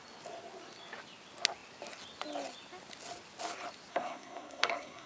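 Domestic fowl clucking in short, scattered calls, with a few sharp clicks among them.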